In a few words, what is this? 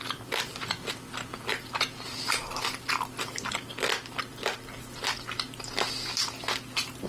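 chewing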